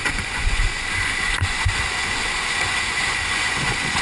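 Rushing whitewater of a small, shallow rapid, a steady hiss, with a few sharp knocks from a plastic kayak bumping over rocks; the loudest comes a little under one and a half seconds in.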